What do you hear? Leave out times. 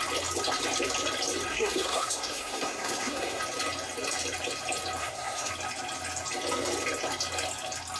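Steady hiss of running water in a bathroom, cutting in abruptly, with a faint whine running through it.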